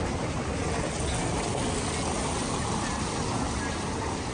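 Busy city-street ambience: a steady low rumble of traffic and street noise, with faint voices of passers-by.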